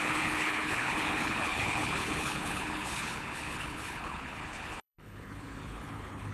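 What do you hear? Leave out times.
Sinotruk tractor-trailer driving past at close range.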